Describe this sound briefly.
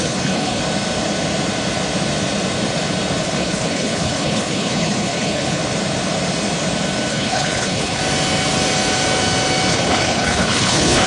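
Small jet turbine engine on a garden tractor running, a loud steady rushing roar with a high whine on top.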